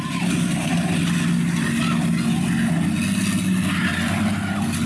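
Diesel engines of racing buses and coaches running on the track, a loud steady low drone.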